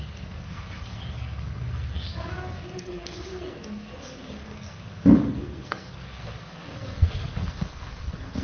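Onion-tomato gravy sizzling in a wok while a wooden spatula stirs it, as the noodle seasonings go in. There is a sharp knock about five seconds in, followed by a few lighter clicks.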